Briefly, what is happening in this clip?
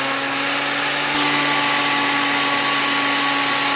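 Ryobi 10-inch benchtop surface planer running and planing a walnut strip.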